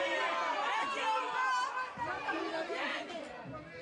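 Several people's voices talking and calling out over one another, untranscribed, most likely spectators or players at a football match.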